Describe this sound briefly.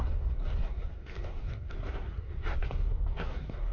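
Footsteps crunching through dry straw stubble in a harvested field, an uneven series of crisp crackles.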